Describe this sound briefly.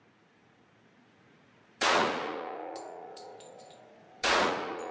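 Glock pistol fired one shot at a time in an indoor range, nine shots in all at an uneven pace, some in quick pairs.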